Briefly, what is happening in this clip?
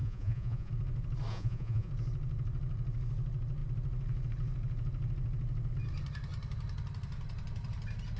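An engine idling steadily with a low, even hum.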